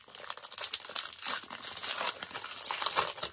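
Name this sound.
foil wrapper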